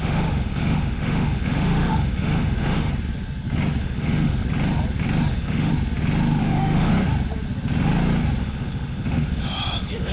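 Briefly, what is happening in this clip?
Lifted Suzuki ATV's engine running hard under throttle, half-submerged in a deep mud hole, with the revs surging up and down.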